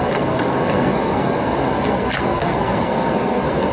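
A few faint clicks and taps of a toy tow truck model being handled, over a steady background hiss.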